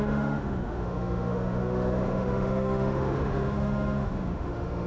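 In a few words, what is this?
motorcycle engine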